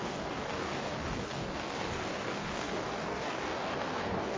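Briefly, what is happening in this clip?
Steady rushing wind noise on the onboard microphone of an FPV model glider. Its electric motor is off and the glider is soaring, so no motor whine is heard.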